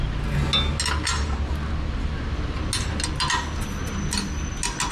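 Metal tools and parts clinking and clicking as they are handled under the engine bay: a dozen or so sharp, irregular clicks, more of them in the second half, over a steady low hum.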